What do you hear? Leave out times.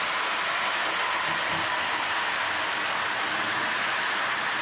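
Darstaed O gauge tinplate Pannier tank engine and coaches running on the model railway track: a steady rolling rattle and whir of the wheels.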